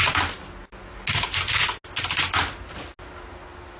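Typing on a computer keyboard: three short bursts of quick keystrokes about a second apart.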